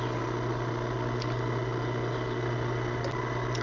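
A steady low hum with a faint hiss over it and no distinct event, apart from a couple of very faint ticks.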